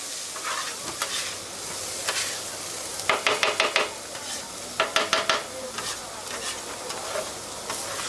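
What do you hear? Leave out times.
Chopped onion, garlic and green chillies sizzling in oil on a hot flat steel griddle (tawa), with a metal spatula scraping and stirring them across the surface in short strokes.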